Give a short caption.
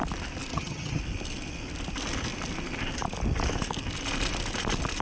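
Downhill mountain bike riding fast over dirt and gravel, its knobby tyres rolling and the bike rattling and knocking over bumps, with wind rushing over the microphone.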